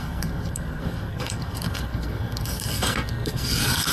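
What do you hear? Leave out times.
Paper masking tape being peeled off the edges of a gouache painting on paper.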